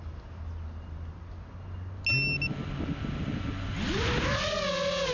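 FPV quadcopter motors: a steady low hum, then a short high beep as the motors start turning slowly. About four seconds in, the motors whine up sharply in pitch as the drone throttles up and takes off, and the whine then wavers up and down with the throttle.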